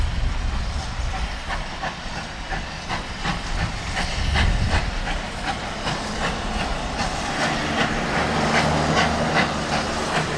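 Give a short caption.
Steam locomotive approaching with a train.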